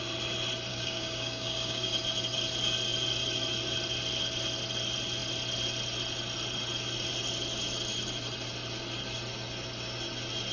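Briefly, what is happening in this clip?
Bandsaw running steadily, its blade cutting a curve through a glued-up wood block: a constant motor hum with a thin whine over the rasp of the cut.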